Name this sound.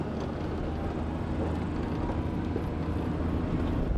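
UTV engine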